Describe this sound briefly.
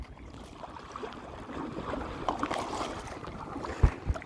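Water splashing and trickling around a kayak as it is paddled, swelling and fading with the strokes.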